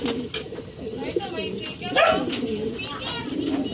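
Domestic racing pigeons cooing, a run of low warbling coos, with one brief louder call about two seconds in.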